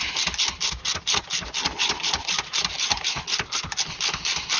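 A hand socket ratchet clicking in a quick, even run, about five or six clicks a second, as it backs the 18 mm nut off a tie rod end.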